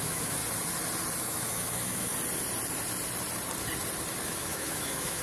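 Cars driving slowly through a flooded street: a steady engine hum, with floodwater washing around the tyres.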